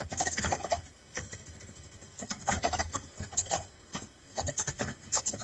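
Typing on a computer keyboard: runs of quick key clicks with short pauses between words.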